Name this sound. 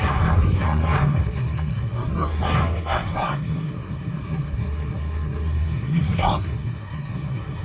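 dog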